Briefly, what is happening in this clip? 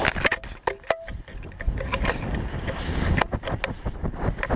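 Strong wind buffeting the microphone of a paraglider pilot's camera while the wing is collapsed and tumbling in rotor turbulence.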